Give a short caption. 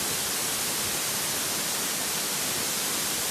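Steady rush of water cascading down a rocky mountain stream and waterfalls.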